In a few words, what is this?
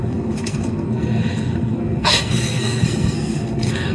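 breath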